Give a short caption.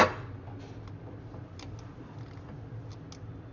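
Scattered sharp clicks of a computer mouse and keyboard.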